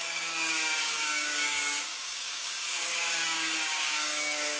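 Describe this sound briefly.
Angle grinder working steel bar.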